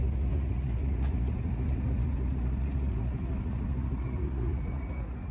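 Car engine idling close by, a steady low rumble.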